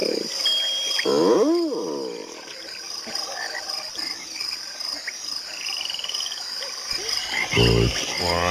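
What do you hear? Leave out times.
Frogs croaking: a handful of separate croaks, some sliding down in pitch, over a steady high-pitched background tone.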